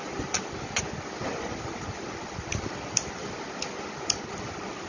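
A child blowing kisses: six short, sharp lip-smacks, loosely paired about half a second apart, over a steady background hum.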